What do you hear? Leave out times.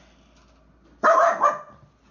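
Small dog barking at a remote-control toy car: a few sharp barks.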